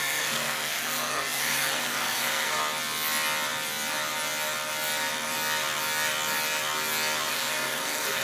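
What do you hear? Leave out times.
Cordless pet clipper with a 5-in-1 blade running steadily, a constant electric hum with many overtones, as it shaves down a dog's matted coat.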